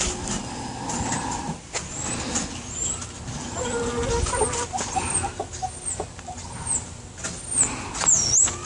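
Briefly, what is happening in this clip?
Hens clucking softly in barrel nest boxes.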